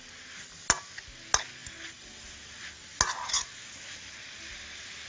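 Chicken livers and gizzards sizzling as they sauté with onion in a pan, stirred with a metal spoon that scrapes and knocks against the pan about five times. They are being browned briefly, only until they change colour.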